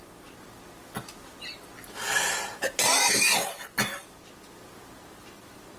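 A man coughing: a building rush of breath, then a sudden harsh cough a little over two and a half seconds in and a short, smaller one right after.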